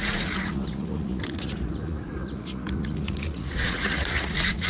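A spinning reel ticking and whirring in short bursts as a large carp is played on the rod, with birds chirping.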